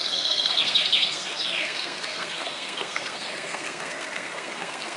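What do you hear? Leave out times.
A small stream running and splashing steadily over stones.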